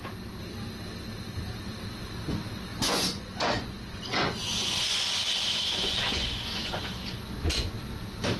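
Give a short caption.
In the cab of an NS SGM Sprinter electric train, a series of sharp clicks and clunks sounds.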